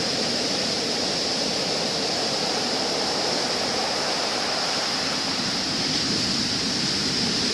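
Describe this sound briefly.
Ocean surf breaking and washing up a sand beach, a steady rush of waves.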